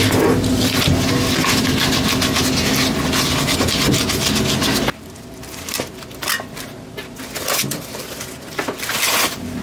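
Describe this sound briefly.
Gloved hands kneading and rubbing soft, oiled bread dough in a glass bowl.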